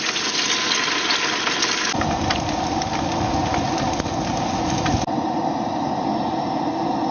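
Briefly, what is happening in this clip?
A frying pan sizzling on a propane camp stove, with a metal utensil tapping and scraping the pan.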